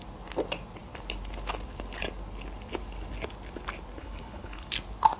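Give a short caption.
Close-up mouth sounds of a person eating grilled chicken: chewing with soft wet clicks and smacks.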